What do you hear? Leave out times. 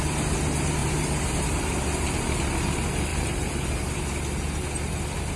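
Diesel engine of a Balkar combine harvester on a 65 hp Swaraj 963 FE tractor, running steadily while it harvests wheat.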